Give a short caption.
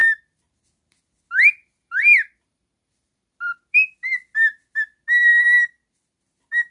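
Cockatiel whistling a repeated tune.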